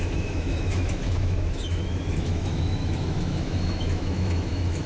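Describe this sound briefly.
Yard dog terminal tractor driving across the yard, heard from inside the cab: a steady low engine rumble with cab rattle.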